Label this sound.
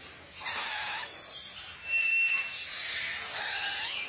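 cockatoo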